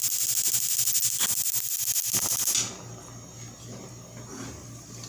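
Gas stove's electric spark igniter clicking rapidly as a burner is lit, a fast, even train of sharp clicks lasting about three seconds and stopping just past the middle.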